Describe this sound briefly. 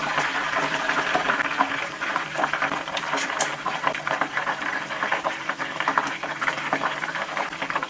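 Spiced, flour-coated chicken thigh deep-frying in hot oil in a small saucepan: a dense, steady sizzling crackle of bubbling oil.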